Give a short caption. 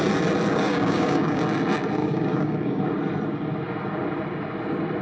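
Eurofighter Typhoon FGR4 jet fighter in flight, its twin EJ200 turbofans giving a loud, steady jet noise.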